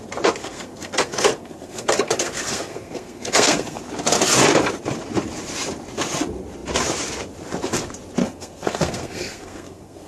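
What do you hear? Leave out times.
A thin sheet-metal stovepipe being handled, scraping and knocking against itself and the tarp under it, with crinkling of the tarp, in irregular scrapes and knocks.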